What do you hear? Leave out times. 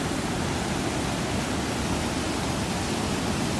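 Muddy floodwater pouring over a reservoir's spillway weir and churning below it: a steady rushing of water.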